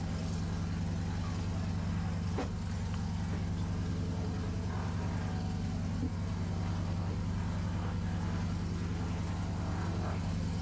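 A steady low engine hum, a machine idling at an even pitch, with an occasional faint click.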